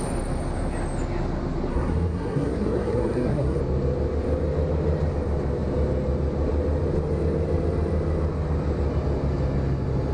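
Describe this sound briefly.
Inside a 2004 Gillig Low Floor transit bus under way: steady engine drone and road rumble.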